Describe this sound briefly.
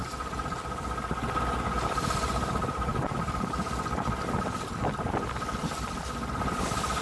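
Pilot boat's engine running steadily, heard on board, with a steady high whine over a deep rumble, and water rushing past the hull.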